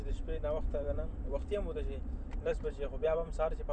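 A man talking continuously inside a moving car, over the steady low rumble of the car's road and engine noise in the cabin.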